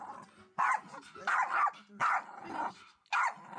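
Yorkshire terrier barking, a rapid run of short, sharp barks at about two a second with a brief pause about two and a half seconds in.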